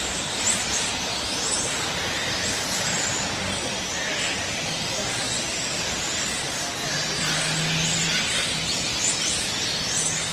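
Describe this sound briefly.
Electric radio-controlled touring cars, a Serpent X20 FWD among them, racing together: their motors whine in many overlapping high pitches that rise and fall as the cars accelerate and brake through the corners.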